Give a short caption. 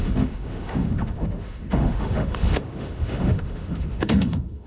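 Choppy water slapping and splashing against the hull of a low layout boat.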